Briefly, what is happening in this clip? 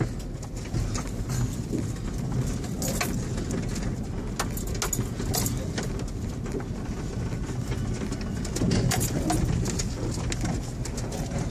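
Low steady rumble of a vehicle's engine and tyres, heard from inside the cabin as it drives slowly, with frequent sharp rattles and knocks as it jolts over a rough dirt track.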